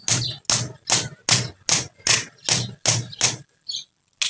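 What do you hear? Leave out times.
A hammer tapping the back of a hoof knife to drive the blade into a cow's hoof horn.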